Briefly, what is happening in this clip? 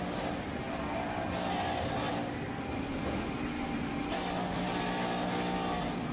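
Compact walk-behind floor scrubber-dryer running as it scrubs a wet hardwood floor.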